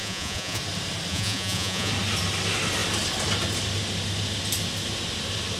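Steady low mechanical hum and rumble with a few faint clicks as a Schindler Miconic V elevator car arrives at the landing.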